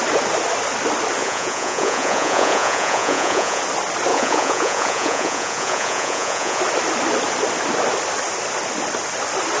Hibiscus Coast, New Zealand - Buckleton Beach